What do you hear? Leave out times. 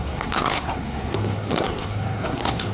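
Eating sounds of crisp bites and chewing, starting with a bite into a raw cucumber. Sharp crunches come scattered throughout.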